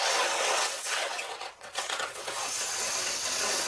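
Pink latex modelling balloon being blown up by mouth: a steady rush of breath into the balloon with latex rubbing against the hands as it fills into a spiral, in two long blows with a short break about halfway.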